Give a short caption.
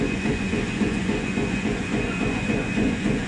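Die-cutting and laminating machine line for double-sided tape running: an even, fast mechanical clatter with a thin steady high whine over it.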